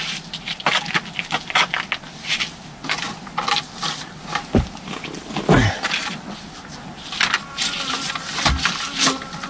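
Small metal hand shovel scraping and digging into dry soil and stones in short, irregular strokes, faint, while digging out a metal detector signal.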